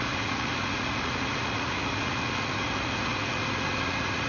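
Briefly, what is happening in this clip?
Heavy diesel machinery engine running steadily at a constant speed, a continuous even drone with no crashes of falling debris.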